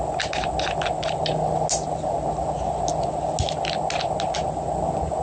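Small glass nail polish bottles and their plastic screw caps clicking and tapping as they are handled and unscrewed, in scattered sharp clicks with the loudest about one and a half seconds in, over a faint steady background hum.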